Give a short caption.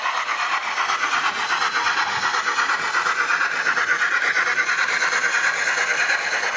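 Zimo sound decoder in a Hornby OO gauge model of the LNER A4 Bittern playing steam locomotive exhaust beats.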